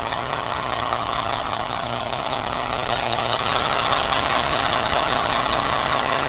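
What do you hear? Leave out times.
Detroit DD13 inline-six diesel engine of a 2014 Freightliner Cascadia idling steadily, heard close up in the open engine bay.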